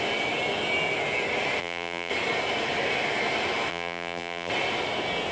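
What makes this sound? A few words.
welding arc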